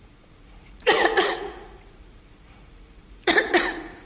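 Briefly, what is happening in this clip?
A person coughing.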